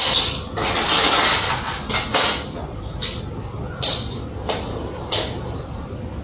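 Rustling and clattering of small objects being handled and shifted on the floor, in short irregular bursts: a longer one about a second in, a sharper click a little later, and a few fainter ones after.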